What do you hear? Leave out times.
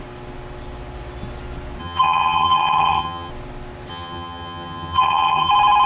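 Telephone ringing with a double ring.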